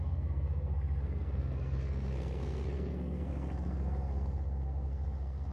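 Leopard 1 tank's diesel engine running steadily under load as it drives off-road through mud. A hiss and clatter of tracks and mud swells and fades between about one and a half and three seconds in as the tank passes close.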